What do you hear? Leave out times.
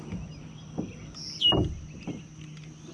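Scattered clicks and knocks of a baitcasting rod and reel being handled in a plastic kayak.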